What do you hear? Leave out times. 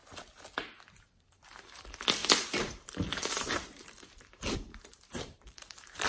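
Clear glossy slime packed with foam beads being squeezed and kneaded by hand.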